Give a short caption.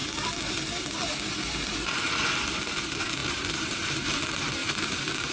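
Electric arc welding on steel plate.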